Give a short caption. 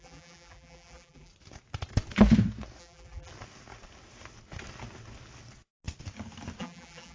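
Hands crushing and squeezing dyed gym chalk in a tray of loose chalk powder: a run of irregular soft crunches and powdery crumbling.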